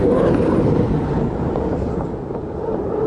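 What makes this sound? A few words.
powerboat engine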